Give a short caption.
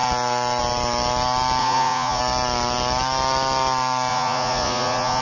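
Two-stroke chainsaw running at high revs under load, ripping lengthwise through a log. The engine note holds steady with slight wavering as the cut goes on.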